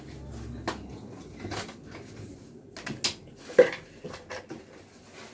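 Light clicks and knocks of a hand reaching into a plastic jar of animal biscuits at a table, with one sharp knock about three and a half seconds in.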